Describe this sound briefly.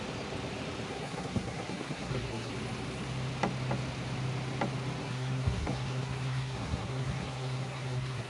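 Aichi SH15B aerial manlift truck's hydraulic boom drive running as the boom moves.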